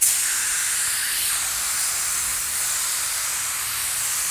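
Compressed-air paint spray gun spraying a light dust coat of paint over PU primer as a guide coat for sanding. A steady hiss starts sharply just after the beginning and runs on evenly.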